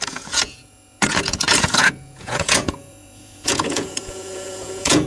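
Irregular clusters of sharp crackles and clicks separated by short gaps, the loudest cluster near the end, stopping abruptly.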